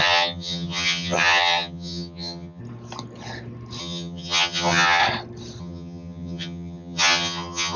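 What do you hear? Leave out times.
A man breathing hard in irregular heavy puffs while straining against a big hooked fish. Dry brush rustles close by between the breaths.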